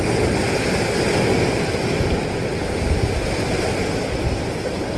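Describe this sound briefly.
Sea surf washing against a rocky shore, its level swelling and easing slowly, with wind blowing on the microphone.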